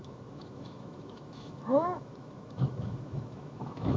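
Car driving on a wet, slushy road, recorded from inside by the dashcam: steady tyre hiss and low rumble that grows louder near the end. A brief pitched sound comes about one and a half seconds in.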